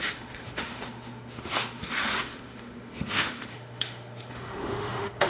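Metal spatula scraping across aluminium sheet pans and stirring loose toasted granola: short, irregular scrapes and rustles of oats and hazelnuts, over a faint steady hum.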